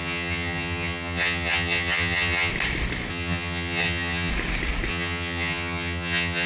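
Paintball markers firing: a quick string of about seven sharp pops in a little over a second, then a few scattered, fainter shots.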